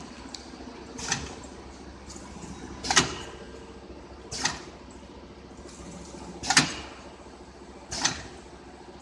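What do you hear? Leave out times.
Automatic collar-type cup filler pouch packing machine running.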